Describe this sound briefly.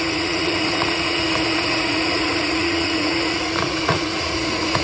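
Electric hand mixer running steadily, its twin beaters whipping eggs and sugar into a foam for a sponge batter, with a few brief knocks along the way.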